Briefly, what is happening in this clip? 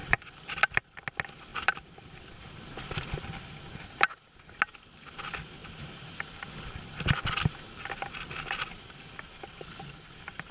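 Mountain bike riding fast down a rocky dirt trail: a steady rumble of tyres on dirt and loose stones, broken by frequent sharp rattles and knocks as the bike hits rocks and bumps.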